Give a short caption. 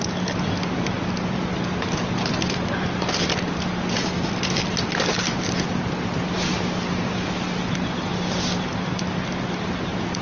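Campfire crackling: sparse sharp pops and clicks.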